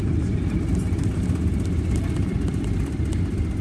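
Steady low cabin rumble inside a Boeing 737-800 coming in to land: engine and airflow noise heard from a window seat, with a faint steady high whine on top.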